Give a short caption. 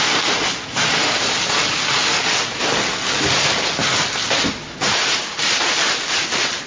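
Plastic packing material and bubble wrap being handled.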